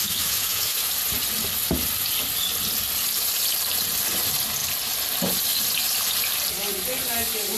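Pangas fish steaks, rubbed with salt, turmeric and chilli, sizzling steadily as they fry in hot oil in a kadai. Two thuds about two and five and a half seconds in.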